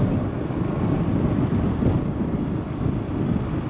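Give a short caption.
Motorcycle engine running steadily while riding, with wind noise on the microphone.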